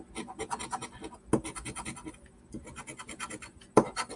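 Scratch-off lottery ticket being scratched: runs of quick scraping strokes, with louder scrapes about one and a half seconds in and about four seconds in.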